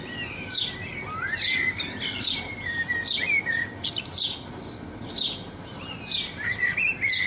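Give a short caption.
Small garden songbirds calling.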